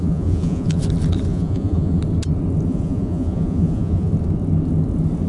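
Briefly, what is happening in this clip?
Honda N-BOX kei car driving, heard from inside the cabin: a steady low drone of engine and road noise.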